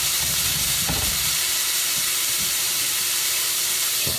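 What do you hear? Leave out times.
Ground pork sizzling in a nonstick skillet, stirred and broken up with a silicone spatula that knocks and scrapes against the pan now and then.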